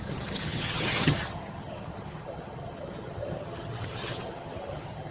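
Rustling for about a second that ends in a sharp click, then quiet outdoor ambience with a faint bird chirp.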